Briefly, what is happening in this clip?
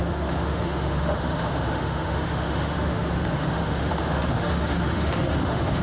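Heavy diesel engine of a crawler bulldozer running steadily, with metallic clanks and rattles several times.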